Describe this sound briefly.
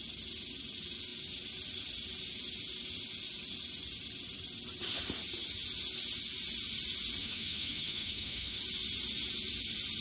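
Western diamondback rattlesnake rattling its tail in a steady, continuous high buzz.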